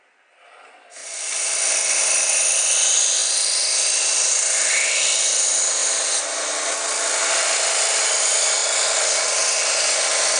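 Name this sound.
grinder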